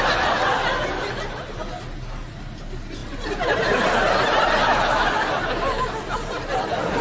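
Studio audience laughing in swells: a burst at the start that dies away, then a second, longer wave about three and a half seconds in.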